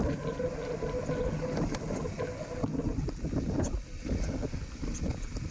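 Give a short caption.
Wind buffeting the camera microphone over the continuous rumble and rattle of a full-suspension mountain bike rolling over a dirt singletrack, with frequent small knocks from roots and rocks.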